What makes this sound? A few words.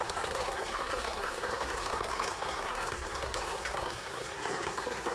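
fountain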